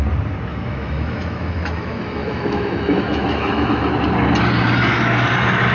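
Heavy truck traffic going past: a truck engine's low rumble that grows louder about four seconds in. A few light clicks sound early on.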